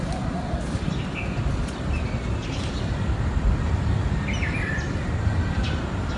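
Outdoor ambience: a steady low rumble with a few short bird chirps scattered through it.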